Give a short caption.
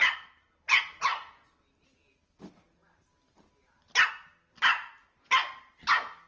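Nine-week-old Boston terrier puppy giving high-pitched play barks.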